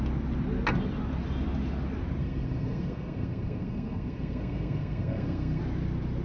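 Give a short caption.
Steel ladle clinking against an aluminium serving bowl.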